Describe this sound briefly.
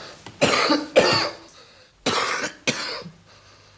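A man's coughing fit.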